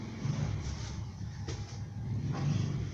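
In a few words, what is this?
vehicle engine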